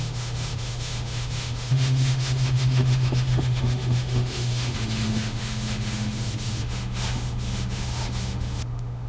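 A red abrasive scuff pad scrubbed rapidly back and forth over the old black paint of a metal car interior trim panel, scuffing it to key the surface for new paint; the scrubbing stops about eight seconds in. A steady low hum runs underneath.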